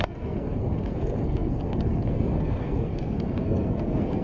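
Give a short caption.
Mountain bike riding fast down a dirt singletrack: wind buffeting the microphone over the rumble of the tyres and the rattle of the bike on bumps.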